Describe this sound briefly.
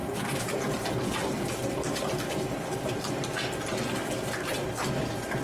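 Malka dough mixer running with a steady hum as it kneads pizza dough, while a thin stream of water trickles into the bowl; irregular wet clicks and splashes come from the dough in the turning bowl.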